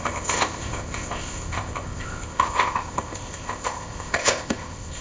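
Light plastic clicks and knocks from PVC pipe halves and end caps being handled and fitted together, a handful of scattered taps over a faint steady hum.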